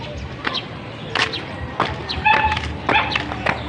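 Rubber flip-flops slapping on concrete with each walking step, a sharp slap about every half second or so.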